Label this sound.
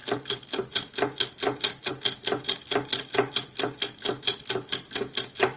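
clockwork mechanism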